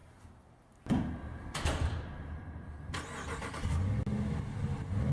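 Pickup truck engine starting: a sudden loud burst as it catches, then running, its pitch rising and falling as it is revved.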